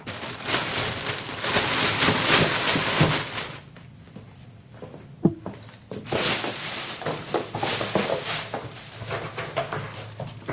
Bunyi no.8 buang sampah
trowing garbage ambience
garbage, sandyrb, rubbish, cleaner